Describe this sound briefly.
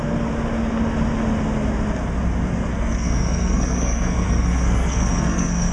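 Diesel engine of a McNeilus Contender front-end loader garbage truck running, its speed stepping up and down as it drives the hydraulics that work the forks and lift a dumpster. Several sharp metal clanks are scattered through it.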